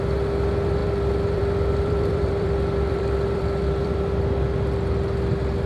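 Bucket truck engine idling with a steady droning tone over a low rumble.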